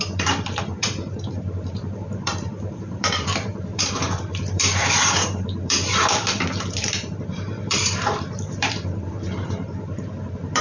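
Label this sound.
spatula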